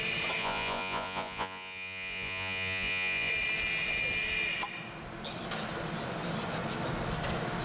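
Steady workshop machinery noise with a high whine that cuts off with a click about four and a half seconds in. A few sharp knocks come about half a second in as the wooden pattern and metal moulding flask are set in place for sand moulding.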